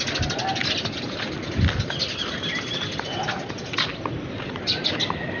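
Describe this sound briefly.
Outdoor ambience of birds chirping, with irregular footstep scuffs and clicks on a concrete path.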